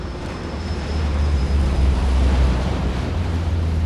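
Deep, low rumble of aircraft flying overhead, building over the first two seconds and then holding steady.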